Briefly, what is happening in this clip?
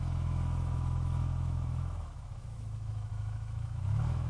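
BMW Airhead air-cooled flat-twin motorcycle engine running at low speed in stop-and-go traffic.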